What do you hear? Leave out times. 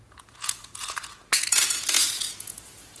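Small plastic toy cases being handled and clicked open, with foam beads rattling and pouring out of them into a glass bowl, in several bursts separated by short pauses.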